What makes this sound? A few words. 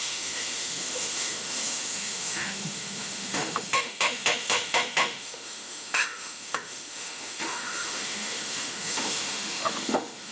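wrench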